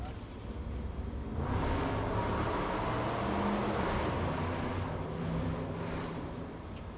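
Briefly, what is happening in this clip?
A passing vehicle.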